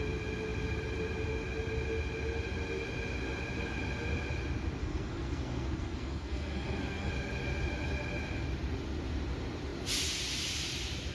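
Athens metro train standing at the platform: a steady low rumble with several high steady whining tones that drop out twice. About nine and a half seconds in comes a loud hiss of released air lasting about a second and a half.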